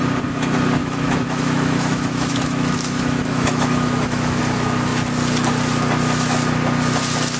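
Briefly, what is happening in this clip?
A pickup truck's engine idling steadily.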